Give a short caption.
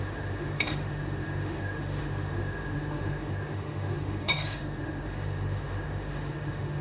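Metal spoon clinking against a ceramic bowl a few times as filling is scooped out, over a steady low hum.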